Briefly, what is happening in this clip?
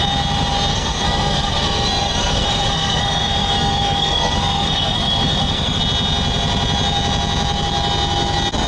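Chinook tandem-rotor helicopter in flight, heard from inside its cargo bay with the rear ramp open: a loud, steady din of rotors and twin turbine engines with steady high whining tones over it.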